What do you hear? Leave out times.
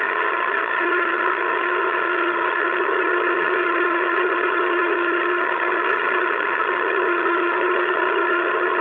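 Uniden CB radio's speaker giving out a loud, even rush of static from an incoming signal on the channel.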